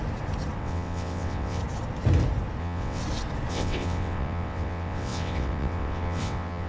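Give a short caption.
Hand tool working on the alternator's mounting hardware in the engine bay.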